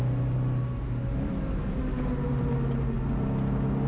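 In-car sound of a VW Golf 7 GTI TCR's turbocharged 2.0-litre four-cylinder engine driving on track over tyre and road rumble. The car is slowing: the engine note steps up in pitch about one and a half seconds in, as on a downshift, then sinks slowly.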